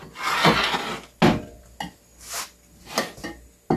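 Thick white sauce poured from a cast-iron skillet into a casserole dish, heard as quiet cookware handling: a brief scrape, a sharp knock about one and a half seconds in, a few light taps, and another knock near the end.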